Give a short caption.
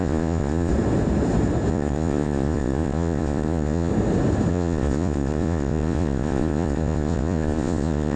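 Steady roar of an airliner cabin during the landing approach: engine noise and rushing air heard from a window seat, with faint high whines above it.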